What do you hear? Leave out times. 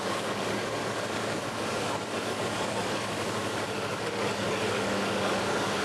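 Light propeller aircraft's engine and propeller heard from inside the cabin in flight.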